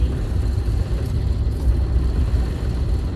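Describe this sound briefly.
Steady low rumble heard from inside a large ferry's lounge in storm-force wind, with a faint high steady whine over it.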